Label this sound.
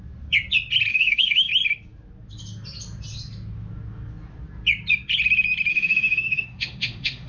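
thrush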